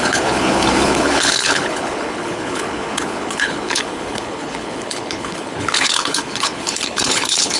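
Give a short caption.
Hands handling and taking apart a wireless microphone's handheld casing: irregular clicks, taps and short scrapes.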